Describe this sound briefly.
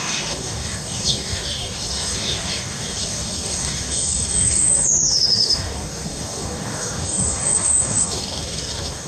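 A small songbird singing high, thin trills.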